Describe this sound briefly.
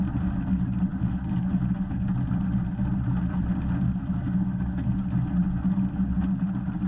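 15-inch gauge steam locomotive 'Northern Rock' running along the line: a loud, steady rumble of the engine and its wheels on the track, without letting up.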